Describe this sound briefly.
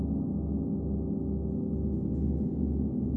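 39-inch Nepalese wind gong played with a homemade hard rubber ball mallet, giving a sustained, dense low drone.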